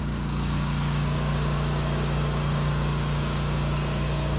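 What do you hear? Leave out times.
BCS 749 two-wheel tractor's engine running steadily while driving its water pump attachment to pump water.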